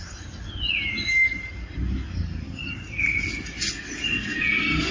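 Birds calling: a few clear whistled notes that slide down in pitch, one after another about a second apart, with short high chirps between them, over a low steady rumble.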